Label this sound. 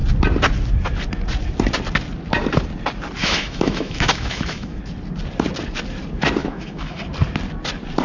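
tennis racket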